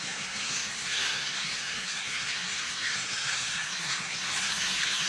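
Class 52 steam locomotive hissing loudly and steadily as steam jets out of its open cylinder drain cocks, with a faint low steady hum underneath.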